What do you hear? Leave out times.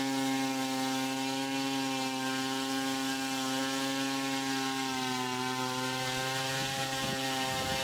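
Multirotor drone's propellers and motors running with a steady, loud buzzing hum.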